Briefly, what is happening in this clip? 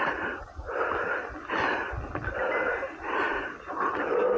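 A cyclist breathing hard from exertion.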